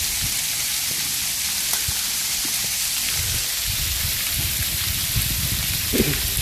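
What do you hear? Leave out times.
Freezing rain falling steadily on ice-glazed trees and ground, an even, fine hiss like frying.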